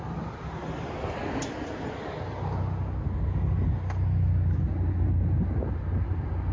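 2015 Ford Focus ST's turbocharged 2.0-litre four-cylinder idling through a Carven TR-series muffler and twin tips: a steady, low, even exhaust drone.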